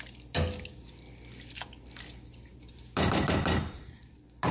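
A spoon stirring thick simmering chili in a stainless steel pan, with wet dripping sounds. The spoon knocks against the pan about half a second in with a short metallic ring, then several times in quick succession around three seconds in, and once more near the end.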